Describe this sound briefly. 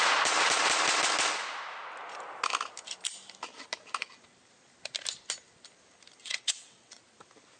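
AR-15 rifle in 5.56/.223 with a lightweight bolt carrier group, fired in rapid semi-automatic strings.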